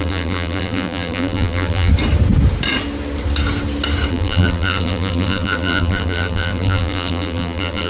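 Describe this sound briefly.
Hoof rasp scraping across a horse's shod hoof in repeated quick strokes, over the steady low hum of a barn fan.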